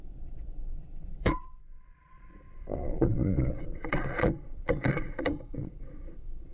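A single shot from a .30 calibre FX Impact M3 PCP air rifle about a second in: a sharp crack followed by a metallic ring lasting about a second. After it comes a run of sharp metallic clicks and handling noise as the rifle is moved.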